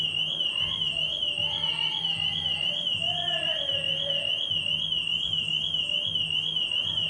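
Car alarm sounding a loud high warbling tone that swings rapidly up and down about four times a second, cutting off abruptly at the end.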